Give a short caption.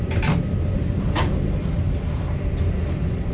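VIRM double-deck electric train running along the track, heard from inside the driver's cab as a steady low rumble. Sharp clicks and ticks come at intervals.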